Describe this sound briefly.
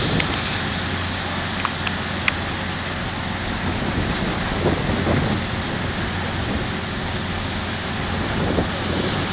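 Steady rushing hiss of fire hose streams over the low drone of fire engines pumping.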